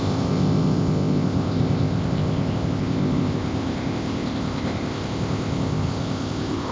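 Steady low engine-like hum over a background rush; no siren tone is sounding.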